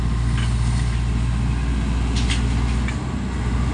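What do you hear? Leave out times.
SANY mini excavator's diesel engine running steadily under work, with irregular sharp cracks and knocks as the machine pushes through and breaks bamboo and brush.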